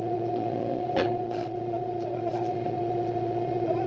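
Bobcat skid-steer loader running, heard from the operator's seat: a steady engine drone with a constant high whine over it, and a single knock about a second in.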